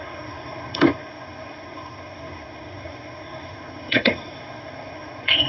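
A kitchen knife chopping marrow on a wooden chopping board: a sharp knock about half a second in and two quick knocks around four seconds in. Near the end comes a last click with a brief high ring.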